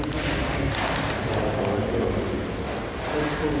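Indistinct talk of several people in a large, echoing hall, with a few sharp clicks in the first second or so.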